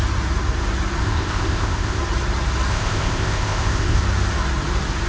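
Boat engine running steadily, a low even rumble.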